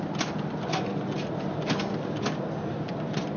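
Sharp mechanical clicks about twice a second from the pinball machine's solenoids as its test mode cycles the drop targets, over a steady background din.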